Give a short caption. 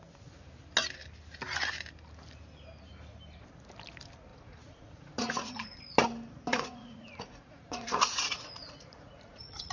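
Steel ladle knocking and clinking against a steel wok and steel plates as a wet vegetable and egg curry is scooped and served onto rice, with soft plops of the curry.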